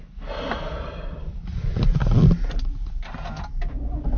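Small clicks and handling noises inside a Toyota SUV's cabin. Near the end the push-button ignition is pressed and the engine starts.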